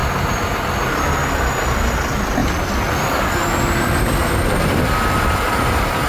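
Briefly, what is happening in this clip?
Iveco Stralis truck's six-cylinder diesel engine running steadily while its hydraulic loader crane is worked.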